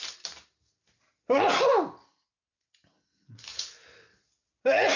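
A man sneezing twice, loudly: once about one and a half seconds in and again near the end, with a fainter catch of breath between.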